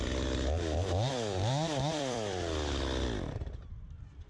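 Chainsaw engine idling, its throttle blipped four times in quick succession, then settling back to idle and dying away about three seconds in. A short knock comes at the very end.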